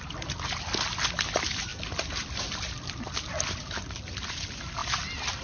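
A long-haired dog rolling and wriggling in a muddy puddle: wet sloshing and squelching of mud and water, with many short irregular splats.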